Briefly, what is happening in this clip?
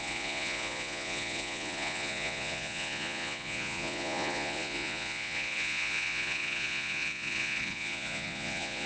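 Electric walk-behind concrete grooving saw running steadily as its water-cooled blade cuts a groove into a concrete floor: a continuous grinding noise with a strong high hiss and no breaks.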